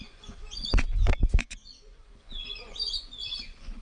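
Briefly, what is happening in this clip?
Small parrots chirping and twittering, many calls overlapping.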